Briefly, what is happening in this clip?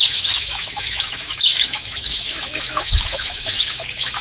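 Outdoor ambience: many short, high chirps, irregularly spaced, over a faint steady hiss.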